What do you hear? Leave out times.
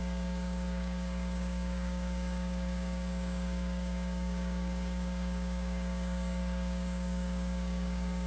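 Steady electrical mains hum, a low buzz with a few fixed higher tones, unchanging and with nothing else heard over it.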